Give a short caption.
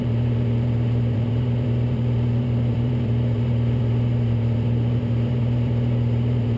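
Light propeller aircraft's piston engine and propeller droning steadily, heard from inside the cockpit.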